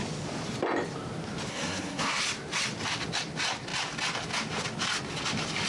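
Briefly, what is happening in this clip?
Blue shop towel wiping the front face of an LS 5.3L engine block: quick, repeated rubbing strokes for much of the time.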